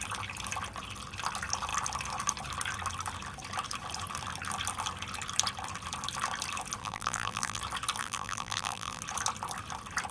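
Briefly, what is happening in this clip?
Small ornamental gnome fountain running: thin streams of water falling from a leaf-shaped hat into shallow basins, a steady trickle and patter of drips and splashes.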